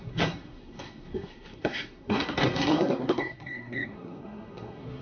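A few knocks and a clatter of dishes being handled, then three short beeps from a microwave oven's keypad about three seconds in, followed by the steady hum of the microwave running.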